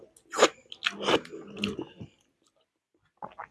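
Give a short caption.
Close-up chewing and mouth sounds of a person eating rice by hand: irregular wet smacks and clicks with short pauses between mouthfuls.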